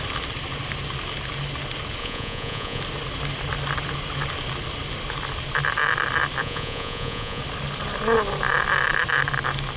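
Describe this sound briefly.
Steady low hum of a trolling boat's motor heard underwater.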